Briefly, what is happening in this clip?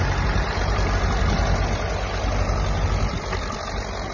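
Vintage tractor engines running steadily while pulling ploughs, with a heavy low rumble.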